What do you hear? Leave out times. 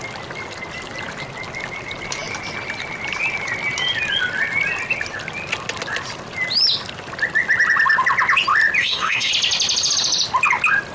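White-rumped shama (murai batu) singing.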